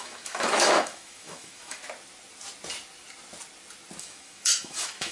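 Someone moving about and picking up a breaker bar: a loud scuff about half a second in, scattered light clicks, and a sharp click near the end.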